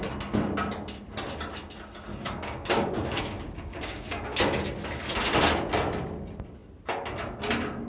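A steel sheet gate rattles and clanks while its lock is worked by hand, with repeated clicks and knocks from a lock that is hard to open.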